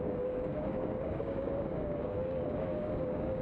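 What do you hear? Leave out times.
Loud, steady wind rush and buffeting on a pole-mounted camera's microphone in paraglider flight, with a wavering whistle-like tone running through it.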